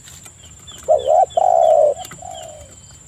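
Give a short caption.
Spotted doves (tekukur) cooing.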